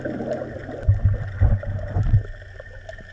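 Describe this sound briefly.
Underwater sound.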